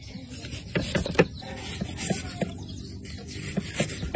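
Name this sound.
knife chopping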